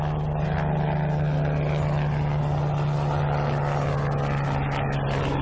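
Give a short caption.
Helicopter rotor and engine running steadily in a hover, with a sustained low hum and a dense whirring wash.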